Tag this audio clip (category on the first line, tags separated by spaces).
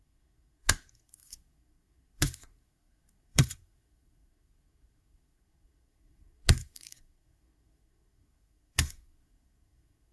Sound effects > Objects / House appliances
punch stab slice